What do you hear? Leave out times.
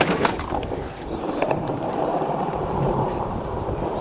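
Skateboard wheels rolling on concrete, broken by several sharp clacks of the board popping and landing.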